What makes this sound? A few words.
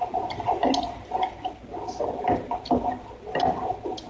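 stirring spoon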